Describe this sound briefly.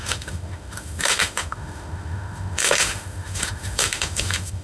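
Crisp chocolate shell of an ice-cream bar crackling and snapping as fingers break it apart.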